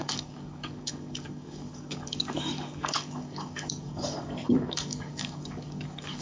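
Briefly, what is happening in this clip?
Several people biting into and chewing crispy deep-fried chicken wings close to the microphone.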